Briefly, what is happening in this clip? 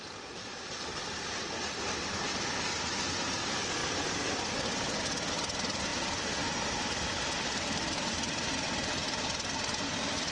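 Passenger train hauled by a ČD class 749 diesel locomotive running past close by.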